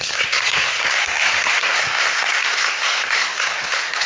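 Audience applauding, many hands clapping together; it builds quickly and eases off near the end.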